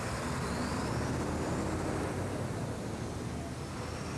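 Street traffic noise: a steady rush of passing vehicles with a low engine hum underneath.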